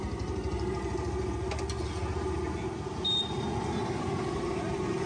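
Hot oil sizzling in a deep-frying kadai as snacks fry, over a steady low rumble of idling road traffic that eases about halfway through. A brief high ping about three seconds in.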